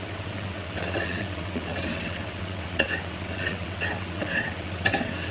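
Metal spoon stirring cooked rice coated in olive oil in a hot saucepan, with scattered clinks and scrapes against the pot and louder knocks about two and a half and four and a half seconds in.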